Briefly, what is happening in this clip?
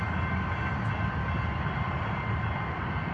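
Intermodal freight train of truck trailers on flatcars rolling past at close range: a steady rumble and rattle of wheels on rail.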